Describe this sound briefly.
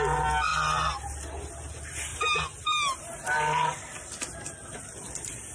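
Geese honking.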